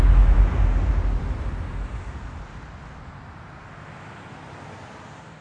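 A deep low rumble that fades away over about three seconds, leaving a faint hiss that cuts off just before the end.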